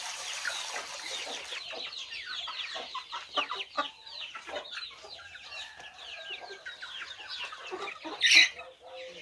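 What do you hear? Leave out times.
A flock of domestic hens clucking, with many short overlapping calls throughout.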